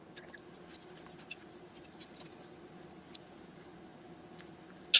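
Side cutters snipping thin plastic around an RFID chip: a few faint, sparse clicks, with one sharper snip near the end, over a low steady room hum.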